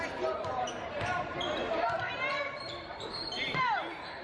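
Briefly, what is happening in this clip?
Basketball game play in a gym: the ball bouncing on the hardwood floor amid players' and spectators' shouts and chatter, all echoing in the hall.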